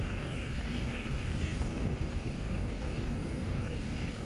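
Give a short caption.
Steady wind rumble buffeting the action camera's microphone as a mountain bike rides along, with the rolling noise of the bike over the trail mixed in. The noise is loud and unbroken, heaviest in the deep rumble.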